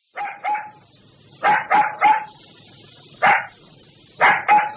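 A dog barking in short, sharp barks: a pair near the start, a quick run of three at about two seconds, one at three and a half seconds, then three more quickly near the end, with a faint hiss in between.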